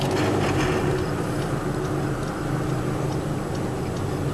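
Electric radiator cooling fan running with a steady hum, working again now that its burnt-out fuse has been replaced; a single click comes just after the start.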